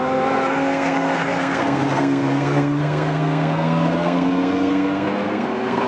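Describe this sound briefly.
Jaguar E-type race cars' straight-six engines running hard past the track, their pitch rising as they accelerate and dropping at gear changes and as they pass.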